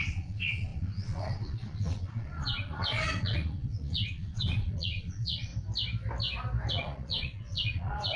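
A bird calling a rapid series of short, high, slightly falling notes, about two to three a second, starting about two and a half seconds in, over a steady low hum.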